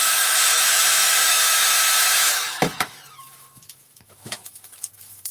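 Electric heat gun blowing steadily with a fan whine, switched off about two and a half seconds in. A sharp knock follows as it is put down on the wooden workbench, then light clicks of hands handling a small metal file.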